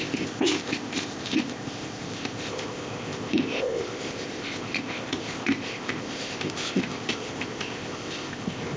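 Two pug puppies about four and a half weeks old play-wrestling: faint mouthing and scuffling with scattered small clicks and taps, and a brief rising squeak about three and a half seconds in.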